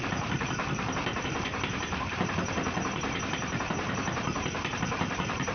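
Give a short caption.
Mechanical forging power hammer running, its ram striking red-hot steel being drawn out into a sickle blade.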